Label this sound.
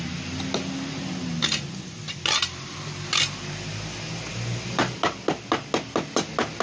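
trowel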